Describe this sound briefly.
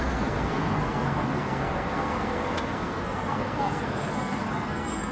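City road traffic: cars and a heavier vehicle passing on a wet street.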